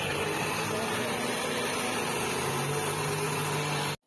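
Electric mixer grinder (mixie) running steadily at speed, its steel jar grinding onion, ginger, garlic and green chilli into a wet masala paste. A loud, even motor hum with a churning, rattling grind.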